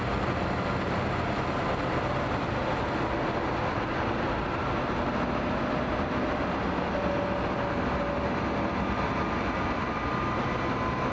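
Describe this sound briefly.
Noise/dark-ambient drone: a loud, steady wall of dense rumbling noise with faint low held tones underneath.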